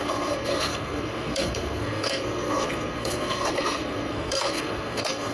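A slotted spoon stirring thick potato curry in a pressure cooker pot, clacking sharply against the pot's side about six times at uneven intervals, over a soft steady hiss.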